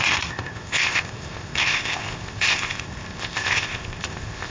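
Small hand hoes scraping and chopping into loose soil while Chinese artichoke tubers are dug out: a gritty crunch roughly once a second, with one sharper click near the end.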